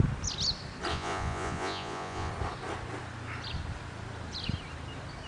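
Small birds chirping in short calls, with wind gusting on the microphone in low rumbling bursts.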